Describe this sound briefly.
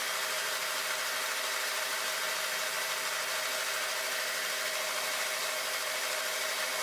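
Milling machine running with a roughing shell mill cutting a steel bar on power feed: a steady machining whir with a constant tone.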